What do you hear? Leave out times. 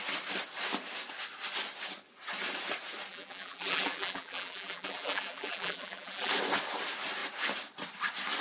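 Rustling and scrunching of a Vera Bradley fabric bag being crumpled and pressed into shape by hand, an irregular run of soft crinkling strokes.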